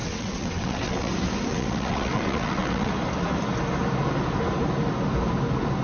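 Tunnel car wash spray of water and foam drenching the car's windshield and roof, a steady heavy rush heard from inside the cabin.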